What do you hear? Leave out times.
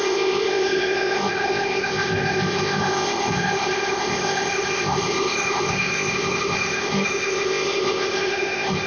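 CNC router's spindle motor running with a steady high-pitched whine while a ball end mill cuts a 3D contour finishing pass in a wood panel.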